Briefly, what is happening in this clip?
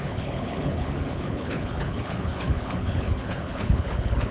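Automatic flat medical mask making machine running: a steady mechanical clatter with rapid clicking.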